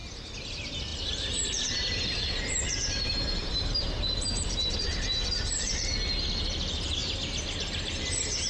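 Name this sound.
birds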